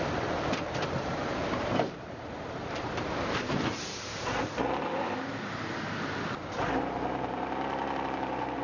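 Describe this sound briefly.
Diesel engine of an eight-wheeled trial truck revving hard under load, its pitch rising and falling.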